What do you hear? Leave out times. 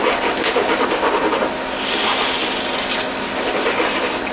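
A mouthful of red wine being swished around in the mouth, faint and wet.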